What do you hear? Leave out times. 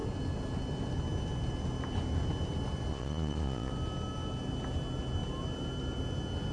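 Cabin noise inside an Embraer ERJ-145 rolling on the runway: its rear-mounted Rolls-Royce AE 3007 turbofans give a steady high whine over a heavy low rumble of the airframe and wheels.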